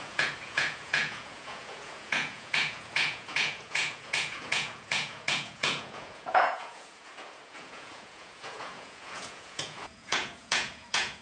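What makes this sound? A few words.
hammer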